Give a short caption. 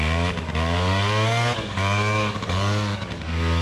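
50cc scooter engine revved up and down again and again, its pitch rising and falling with each throttle opening as the rider lifts the front wheel into wheelies.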